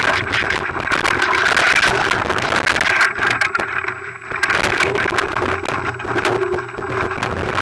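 Continuous rattling and knocking from a bike-mounted camera jolting over a rocky dirt trail, over a steady drone. The drone dips briefly near the middle.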